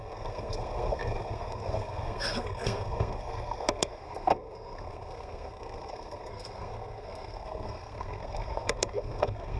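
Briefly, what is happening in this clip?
Steady rushing noise of a mountain bike rolling fast along a dirt forest trail, heard from a camera carried on the ride, with scattered clicks and rattles from bumps.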